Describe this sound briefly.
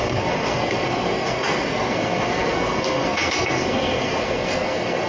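Stainless-steel kitchenware clinking and knocking.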